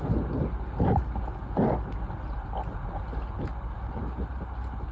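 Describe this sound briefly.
Water poured from a plastic bottle into a plastic shower waste trap and running down the drain, with several knocks and clunks.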